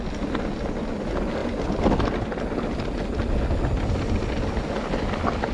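Mountain bike riding at speed: wind rushing over the microphone, with tyre rolling noise and a few small rattles.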